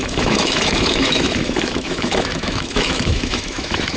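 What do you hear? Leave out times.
Mountain bike descending a rough downhill trail.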